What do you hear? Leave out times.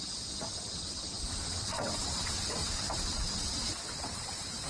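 A steady, high-pitched chorus of forest insects.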